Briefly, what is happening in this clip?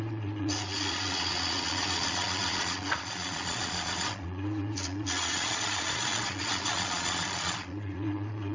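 Wood lathe motor running with a steady hum while a turning gouge cuts into a large spinning log.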